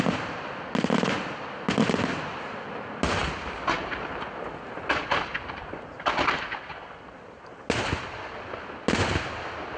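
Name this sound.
fireworks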